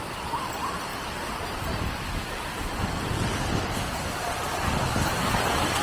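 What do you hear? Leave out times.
Wind buffeting the microphone in a gusty low rumble, over the wash of small waves breaking on a sandy beach.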